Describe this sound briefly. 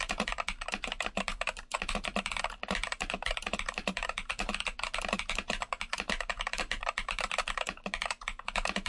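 Fast, continuous typing on a mechanical keyboard with MMD Princess linear switches (53 g) in a stock CIY Tester68 board, capped with XDA-profile PBT keycaps: a dense, unbroken stream of key strikes.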